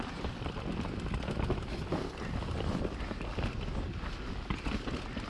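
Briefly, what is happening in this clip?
Mountain bike ridden downhill on a dirt forest trail: wind buffeting the bike-mounted camera's microphone, with tyre roll and rattle from the bike over the rough ground.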